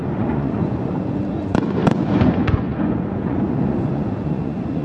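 Aerial fireworks display: shells bursting with sharp bangs over a continuous din, three in quick succession about two seconds in and two more near the end.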